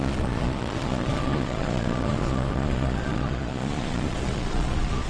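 Wind buffeting the microphone and water rushing past the hull of a motorboat under way, with a steady low engine drone beneath.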